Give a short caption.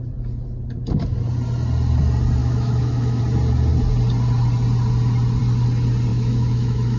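Car running, heard from inside the cabin: a low hum.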